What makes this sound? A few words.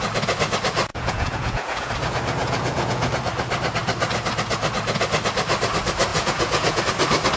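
steam locomotive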